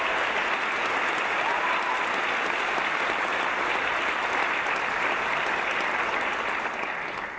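Theatre audience applauding steadily at the close of a stage act, fading away over the last two seconds.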